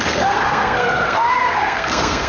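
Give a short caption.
Kendo kiai: long, drawn-out yells from the fencers that slide up and down in pitch.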